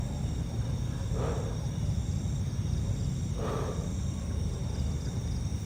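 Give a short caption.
Night insects chirping in a steady high chorus, one of them in an even, pulsing rhythm.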